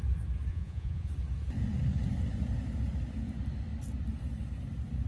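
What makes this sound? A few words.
rumble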